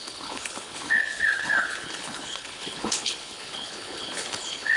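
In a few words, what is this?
bird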